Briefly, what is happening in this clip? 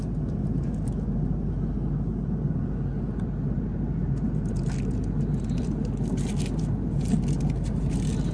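Steady low drone of an airliner cabin in flight.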